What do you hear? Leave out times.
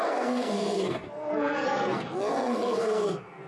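Two male lions roaring.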